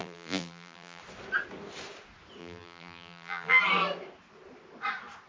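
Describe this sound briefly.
Chickens vocalising in the pen: a few short clucks.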